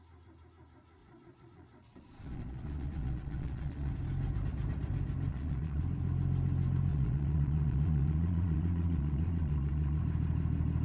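1966 Ford F350's engine being cranked by the starter for about two and a half seconds. It then catches and runs, growing louder over the next few seconds and then holding a steady idle.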